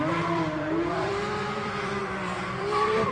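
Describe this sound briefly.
Drift car engine revving up and down as the throttle is worked, with tyres squealing.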